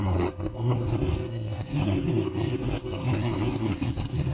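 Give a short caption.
Straight-piped Pontiac Grand Am 3400 V6 exhaust, loud.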